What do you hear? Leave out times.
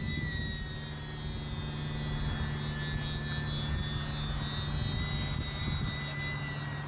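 Radio-controlled model biplane flying overhead, its motor and propeller making a thin whine that gently rises and falls in pitch as it manoeuvres.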